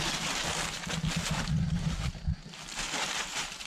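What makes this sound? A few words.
leaves rustling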